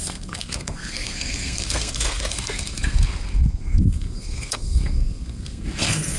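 Spinning reel cranked to retrieve a cast lure, with a few sharp clicks and faint handling noise.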